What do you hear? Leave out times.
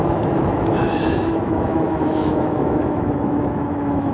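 Wind rushing over the camera microphone of a moving e-bike, a steady loud roar, with a hum underneath that slowly drops in pitch.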